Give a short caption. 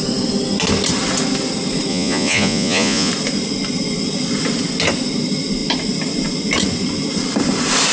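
Light clicks and taps of cooking gear while a hot sandwich grills in a press on a stove.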